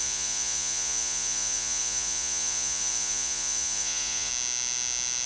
Sound effects > Objects / House appliances
Electromagnetic field recording of a Bose Soundtouch speaker Electromagnetic Field Capture: Electrovision Telephone Pickup Coil AR71814 Audio Recorder: Zoom H1essential